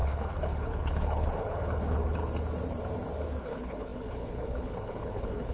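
Electric O gauge model train running along the track: a steady rumble of wheels on rail and motor hum, heavier over the first half.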